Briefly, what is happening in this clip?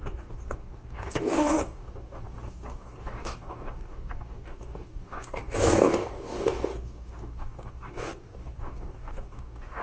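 Close-miked eating.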